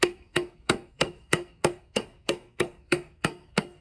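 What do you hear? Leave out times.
A mallet knocking a wooden chair's back rail down onto its leg tenons, seating the mortise-and-tenon joints.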